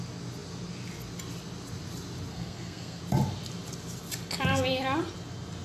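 A single sharp knock, as of an object set down on a hard kitchen surface, about three seconds in, over a steady low hum. A brief spoken word follows about a second later.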